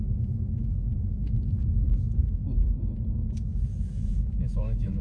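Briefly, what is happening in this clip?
Car cabin road noise while driving on snowy, slushy city streets.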